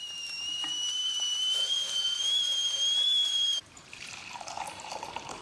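Stovetop kettle whistling, a steady high tone that grows louder and rises slightly, cut off abruptly after nearly four seconds. Then coffee is poured from a French press into a mug.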